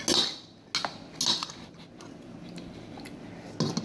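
A metal fork clicking and tapping against an instant-noodle cup while eating: several sharp clicks in the first second and a half, a quiet gap, then two more near the end.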